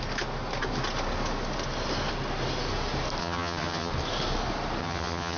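Diesel engine of an articulated lorry heard from inside the cab, a steady low rumble as the truck creeps forward at low speed.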